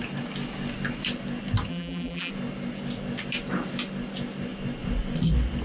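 Handling noise: scattered light clicks and knocks as a drone and plastic cases are moved about on a glass counter, with a low thump near the end, over a faint steady hum.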